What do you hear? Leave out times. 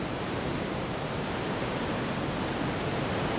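Ocean surf on a rocky shore.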